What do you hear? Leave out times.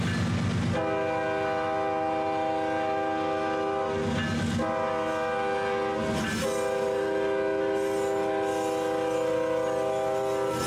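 Kansas City Southern GE ES44AC diesel locomotive approaching with its engine running loudly.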